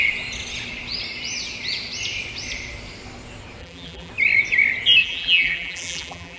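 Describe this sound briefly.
Birds chirping and calling in a rural morning chorus.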